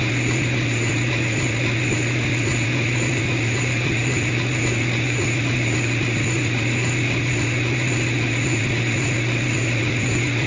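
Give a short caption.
Longer Ray 5 10 W diode laser engraver running through an engraving job, giving a steady, even machine hum with a thin high whine above it.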